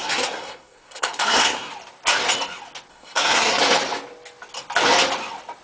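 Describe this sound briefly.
Recoil-start pulls on a 5 hp Craftsman Briggs & Stratton lawn-tractor engine. There are several pulls, each a short burst that dies away as the engine fails to keep running.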